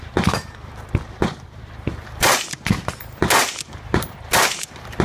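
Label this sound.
rifle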